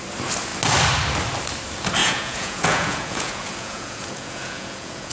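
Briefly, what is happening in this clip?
Grapplers' bodies, hands and feet hitting a foam mat during a jiu-jitsu roll.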